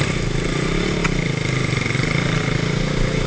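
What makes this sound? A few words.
ATV engine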